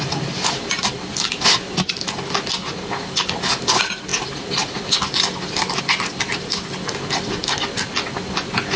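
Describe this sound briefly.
Close-miked eating sounds: chewing and smacking mouthfuls of rice, with chopsticks clicking and scraping against a glass bowl in repeated clusters.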